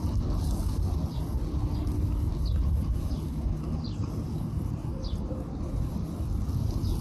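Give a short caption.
Outdoor backyard ambience.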